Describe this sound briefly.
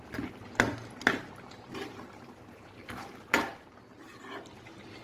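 Metal ladle stirring cooked sambar vegetables in a thick gravy in a kadai.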